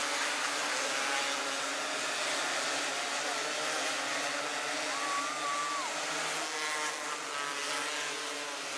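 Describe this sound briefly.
A pack of 270cc micro sprint cars racing on a dirt oval, several small engines revving up and falling off together as they go through the turns.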